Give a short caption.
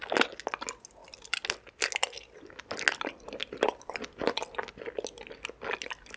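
Close-miked chewing of a mouthful of raw honeycomb with tapioca pearls.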